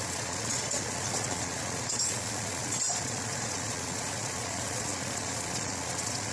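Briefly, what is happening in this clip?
Diced onions frying in oil in a pan.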